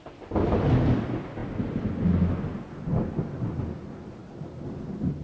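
Thunder: a sudden clap about half a second in, then a rolling rumble with a second crack about three seconds in, fading toward the end.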